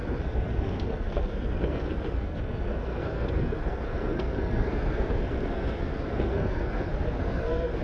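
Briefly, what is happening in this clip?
Wind buffeting the microphone and water rushing along the hull of a small sailing yacht under way, with a few short knocks from gear or crew on deck.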